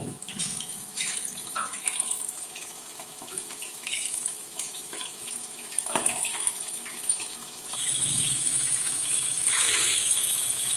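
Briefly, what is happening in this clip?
Coated chicken pieces deep-frying in hot oil.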